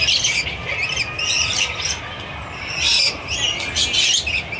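Lorikeets calling: short, shrill, screechy calls, about five of them scattered through the few seconds.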